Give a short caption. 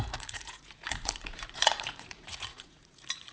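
Clear glue slime with star confetti squeezed, pinched and pulled by hand, giving off scattered sticky clicks and small pops at an uneven pace.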